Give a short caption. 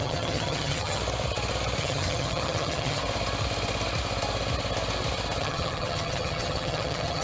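Two-wheel hand tractor's single-cylinder diesel engine running steadily under load as it works a field, with a rapid, even beat of firing pulses.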